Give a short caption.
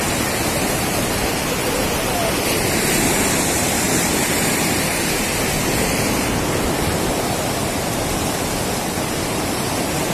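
Steady rush of a river in flood, fast water churning and breaking in waves against and over a broken low-level bridge.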